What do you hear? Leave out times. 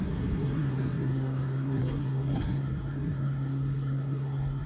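Class 139 Parry People Mover railcar pulling away along the branch line: a steady low hum that fades slightly as it goes.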